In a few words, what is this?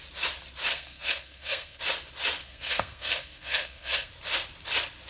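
snack mixing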